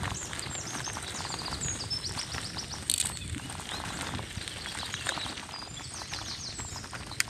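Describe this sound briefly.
Several songbirds singing in the woods with repeated chirps and trills, over the steady rumble and crackle of bicycle tyres rolling on a rough forest road.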